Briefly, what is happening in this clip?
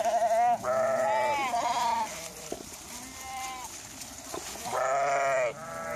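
A flock of sheep with many lambs bleating, one call after another and often overlapping, each with a quavering pitch.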